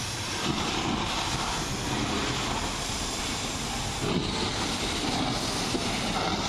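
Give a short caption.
Beyer Peacock 2-4-0T steam locomotive pulling away, with steam hissing from around its cylinders.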